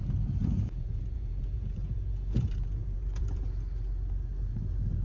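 An off-road vehicle driving along a road, heard from inside the cabin: a steady low rumble of engine and tyres, with a few short knocks and rattles.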